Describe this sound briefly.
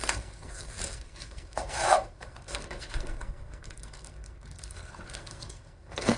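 A sealed trading-card hobby box being torn open and its foil-wrapped packs pulled out and handled: irregular tearing, rubbing and crinkling.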